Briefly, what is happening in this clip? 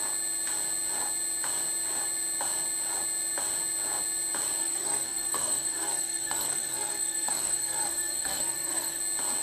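Bridgeport milling machine's slotting head running, its ram stroking up and down as the cutter shapes a keyway, with a thump at each stroke in a regular rhythm over a steady motor whine.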